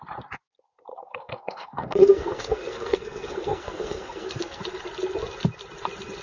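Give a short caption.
Muffled underwater ambience heard through a submerged camera.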